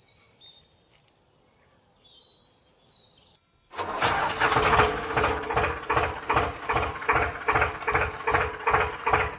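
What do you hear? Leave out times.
Engine sound.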